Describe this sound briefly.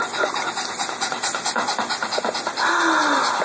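Small dog panting, with a few sharp clicks and light taps.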